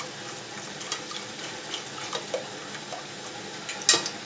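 A whisk stirring a cream sauce in a stainless steel saucepan, with faint scraping and light ticks against the pot, and one sharper knock about four seconds in.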